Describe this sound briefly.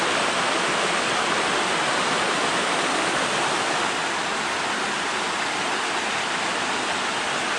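Waterfall cascading down a rock face.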